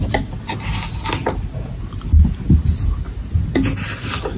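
Mostly quiet, with a few faint clicks and taps of a small plastic measuring scoop worked in a container of table salt, and a soft low thump about halfway through.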